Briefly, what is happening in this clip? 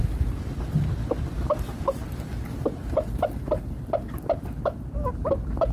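A chicken clucking.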